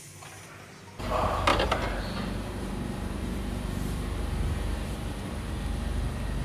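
Red Line subway car doors sliding open about a second in, with a short run of clicks, then the steady hum of the train standing at the platform.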